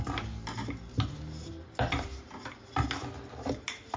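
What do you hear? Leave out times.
Thin wooden rolling pin working dough flat on a bamboo chopping board: irregular knocks and clicks as the pin taps and rolls on the board, with bangles on the wrist clinking.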